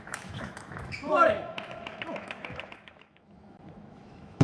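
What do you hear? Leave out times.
Table tennis ball clicking rapidly back and forth off rackets and table in two fast rallies, each opening with a louder knock.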